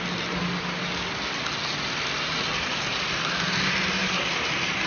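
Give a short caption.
H0-scale model passenger coaches rolling along curved track.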